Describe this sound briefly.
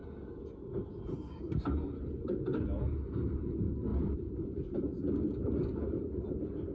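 Southeastern Class 395 electric train heard from inside the carriage while moving: a steady low rumble from the running gear.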